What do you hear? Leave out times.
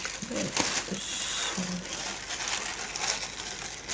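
Grey plastic mailer bag crinkling as hands pull it open and unwrap it.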